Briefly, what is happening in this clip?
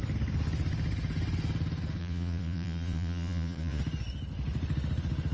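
Several vintage motorcycle engines running steadily as a group of old bikes idles and rides off.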